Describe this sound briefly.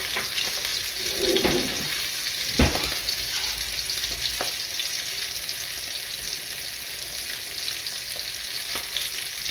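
Sole frying in oil in a frying pan, a steady faint sizzle.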